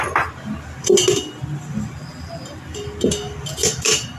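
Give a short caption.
Plastic sieve shaken over a stainless steel mixing bowl while sifting flour, its rim knocking and clinking against the bowl several times in short, separate strikes.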